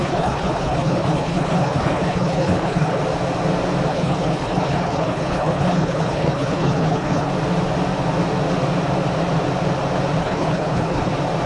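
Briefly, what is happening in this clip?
Ventilation fan running: a steady whooshing with a faint low hum.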